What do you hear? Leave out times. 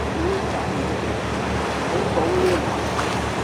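Steady wind rumble on the microphone over the wash of harbour water along a passing tanker's hull, with a low steady hum underneath.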